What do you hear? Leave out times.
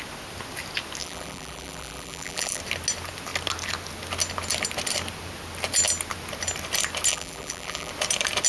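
Ragdoll cat chewing dry kibble: irregular clusters of sharp crunches.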